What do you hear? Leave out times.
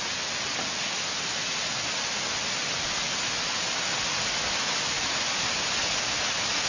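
Steady rushing of a waterfall, growing gradually louder as it is approached.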